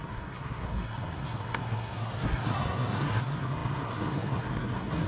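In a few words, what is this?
truck engine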